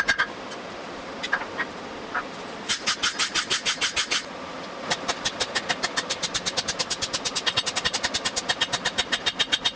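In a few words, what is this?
hammer and anvil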